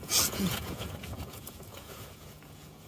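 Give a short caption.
Muffled low rumble of an automatic spray car wash heard from inside the car.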